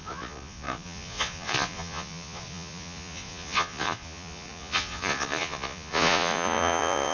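Skateboard clacking on asphalt as flip tricks are tried: sharp pops and landings in several pairs, the tail snapping down and the board slapping back onto the pavement. About six seconds in, a sudden loud rush of noise starts and slowly fades.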